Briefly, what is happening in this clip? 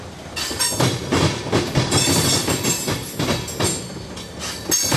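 Loaded crude oil tank cars rolling slowly over a railroad diamond crossing.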